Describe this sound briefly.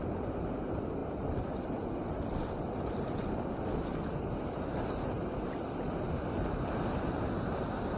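Ocean surf breaking and washing up a beach, heard under steady wind noise buffeting the microphone.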